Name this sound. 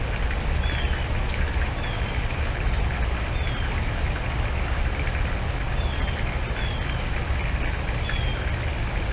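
bird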